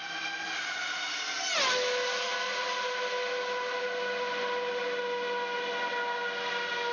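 High-revving Ferrari Formula 1 car engine, fading in. Its pitch falls sharply about one and a half seconds in, as a car passing at speed, then holds a steady high note.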